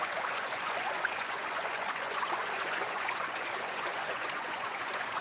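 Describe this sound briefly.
Steady splashing of a sheet waterfall pouring from a wall spout into a koi pond, with a few small splashes standing out now and then.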